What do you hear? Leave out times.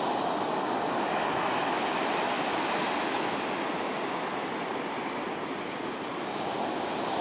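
Small Atlantic Ocean waves breaking and washing up a flat sandy beach.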